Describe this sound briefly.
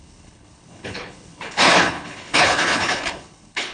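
Clunks and knocks from a washing machine being handled.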